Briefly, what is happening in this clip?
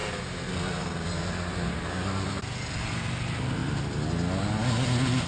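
Dirt bikes running on a motocross track: the engines rise and fall in pitch as the riders rev, shift and come past.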